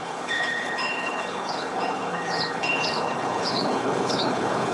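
Chimes ringing, single clear notes at several pitches struck a few times, over light wind noise, with a short high chirp repeating about every two-thirds of a second.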